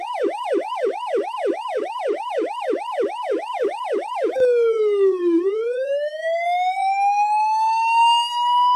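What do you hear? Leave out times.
Smith & Wesson Magnum III police siren sounding a slow wail that rises and falls.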